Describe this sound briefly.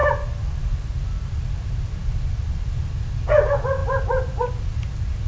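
An animal giving short yelping barks in three bursts.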